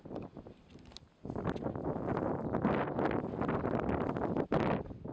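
Wind buffeting the microphone: a loud gust comes in suddenly about one and a half seconds in and blows for about four seconds, with a brief break near the end.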